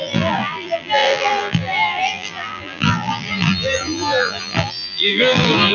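A volleyball being struck by players' hands during a rally, about five sharp slaps a second or so apart, with players' voices and shouts around them.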